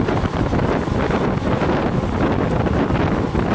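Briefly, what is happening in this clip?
Steady wind noise buffeting the microphone of a bike-mounted camera riding at race speed in a road cycling pack.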